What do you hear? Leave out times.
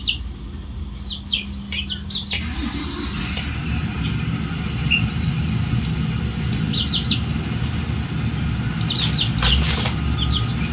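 Couple-week-old baby chicks peeping: many short, high chirps all through, with a few sharp knocks.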